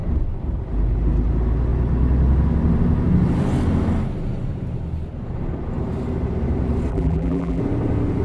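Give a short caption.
Mercedes-Benz O407 bus's diesel engine, heard from on board, running while the bus drives.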